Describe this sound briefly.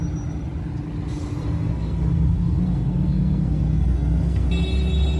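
Busy street traffic: engines of passing cars and an express coach bus rumbling steadily.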